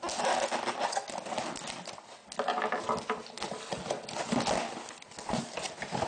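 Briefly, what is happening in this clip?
Packaging being handled and unwrapped close to the microphone: continual irregular rustling and crinkling with small knocks and clicks.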